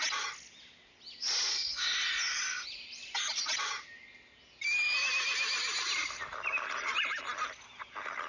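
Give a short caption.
A string of short bird-like animal calls and chirps, spliced together so that the sound starts and stops abruptly several times.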